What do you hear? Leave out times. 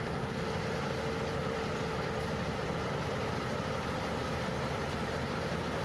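Claas Lexion 760 combine harvester running while cutting rice.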